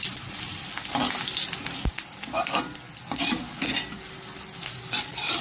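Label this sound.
frying food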